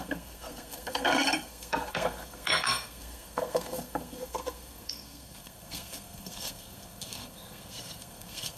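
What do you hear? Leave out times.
Metal handling sounds at a bench vise.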